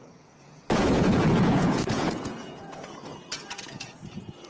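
Covergirl hairspray aerosol can exploding: a sudden loud blast about a second in, a rushing roar that lasts over a second and then fades, followed by scattered crackles.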